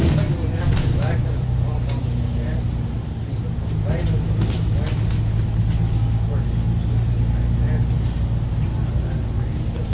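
Alexander Dennis Enviro 500 double-decker bus's diesel engine running, heard from inside the passenger saloon as a steady low drone.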